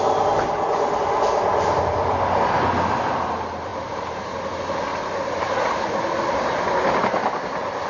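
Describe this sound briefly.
Electric multiple unit pulling away from the platform close by, a steady whine over its wheel noise.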